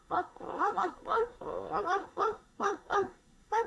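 A small dog yapping: about a dozen short, high yips in quick succession, each rising and falling in pitch.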